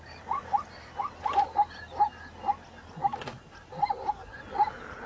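Zebra calling: a quick, uneven run of short, barking yelps, about three a second.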